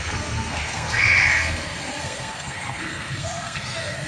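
A crow caws once loudly, a single harsh call about a second in, over a faint steady background hiss.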